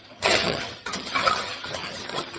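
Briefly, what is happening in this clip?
Steel plate armour clanking and knocking as two armoured fighters grapple and strike each other, with many sharp impacts scattered through, amid shouting voices.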